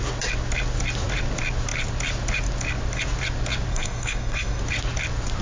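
A steady run of light clicks, about three a second, from computer input used to scroll down a spreadsheet, over a low steady hum.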